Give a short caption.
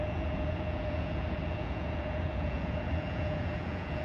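Jet engines of a Boeing 757 freighter at takeoff thrust, heard from a distance as a steady rumble with a faint steady whine above it.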